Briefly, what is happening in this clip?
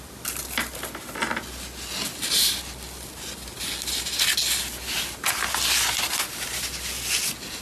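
A sheet of painting paper being handled and turned around on a felt mat.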